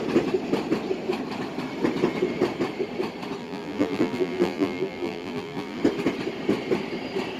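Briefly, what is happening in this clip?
Long Island Rail Road electric train running past on the rails with a rapid clickety-clack of wheels over the joints.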